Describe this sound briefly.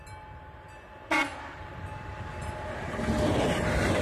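Two ZSSK class 460 electric multiple units passing one after the other.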